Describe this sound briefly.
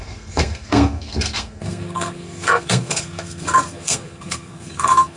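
Metal tools clinking and knocking against a motorcycle wheel and tire changer as a tire is levered onto its rim.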